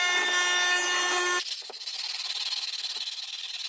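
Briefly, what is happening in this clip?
A chisel blade scraping and sandpaper rubbing old yellow paint off a wooden hatchet handle, in quick rasping strokes with a few short pauses.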